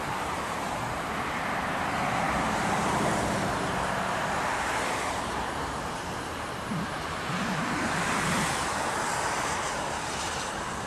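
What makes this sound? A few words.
freight train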